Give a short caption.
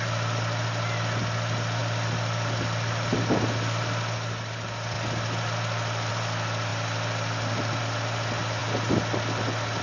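Rice combine harvester's engine running steadily while it cuts paddy, a constant low drone with scattered short knocks and clicks.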